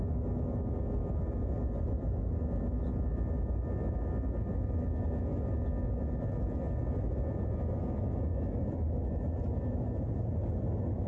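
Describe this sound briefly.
Jet airliner's engines at takeoff power heard from inside the cabin during the takeoff roll: loud, steady engine noise with a deep rumble and a steady high whine.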